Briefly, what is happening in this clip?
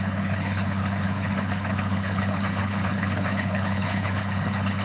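Komatsu bulldozer's diesel engine running steadily, a deep even drone that holds the same pitch throughout.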